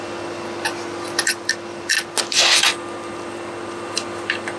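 Small metallic clicks and taps of a nut being fitted by hand onto a stud of a steel battery clamp bracket, with the loudest cluster of clicks and a short scrape a little over two seconds in, over a faint steady hum.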